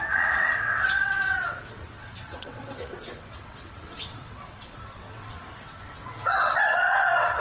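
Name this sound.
rooster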